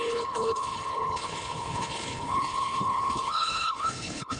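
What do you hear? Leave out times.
Several metre-gauge steam locomotives passing with their whistles blowing together in long, steady notes of different pitches, over the hiss of escaping steam.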